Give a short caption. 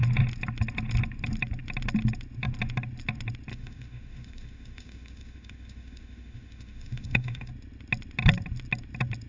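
KTM 950/990 adventure motorcycle's V-twin engine running at low speed on a loose rocky trail.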